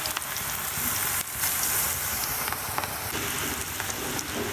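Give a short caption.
Masala-coated potato finger chips deep-frying in hot ghee: a steady sizzle with many small crackles and pops.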